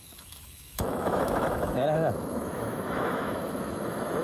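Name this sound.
gas torch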